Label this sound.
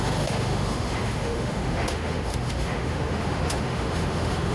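traffic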